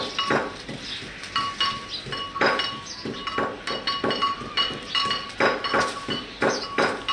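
Repeated sharp metallic clinks and knocks, roughly two a second, several of them leaving a short ringing tone.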